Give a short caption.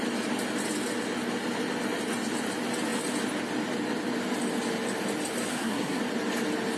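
Mini dal mill running steadily: an even mechanical drone with a few held hum tones and a constant rushing noise over it.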